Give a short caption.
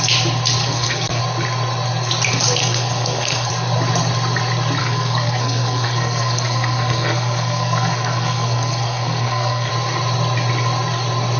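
Warm water running from a tap into a sink.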